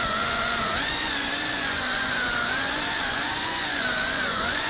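Brushless motors and propellers of a GEPRC CineLog 35 FPV drone whining loudly, heard from on board, the pitch wavering up and down with constant throttle changes over a steady hiss.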